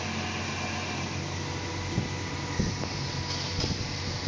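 Steady hum of a plastic injection moulding machine running, with a few light clicks as moulded plastic hinge links are handled. About three and a half seconds in comes a short hiss of an aerosol can sprayed at the mould.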